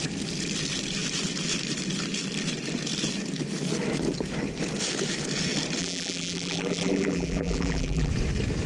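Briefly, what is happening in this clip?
Thin plastic bag crinkling and rustling as hands squeeze food out of it, with a few sharp clicks from the handling.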